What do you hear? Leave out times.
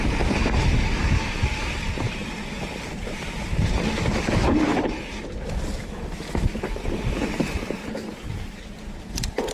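Mountain bike riding a dirt trail: wind rush and rumble of the tyres over the ground, with sharp clacks and rattles from the bike over rough spots.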